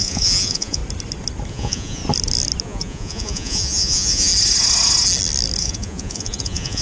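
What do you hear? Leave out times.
Spinning reel's drag buzzing in bursts as a hooked Australian salmon pulls line.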